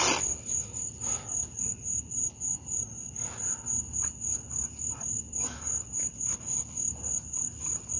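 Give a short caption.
Crickets chirping in a steady, high, pulsing chorus.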